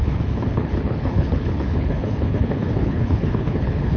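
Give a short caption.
Wind rumbling on the phone's microphone.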